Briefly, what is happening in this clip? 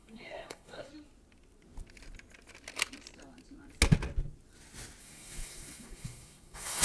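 A plastic toy gun being handled and loaded.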